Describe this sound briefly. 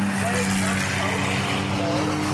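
Several old cars racing round a paved oval track, their engines running together in a steady, layered drone.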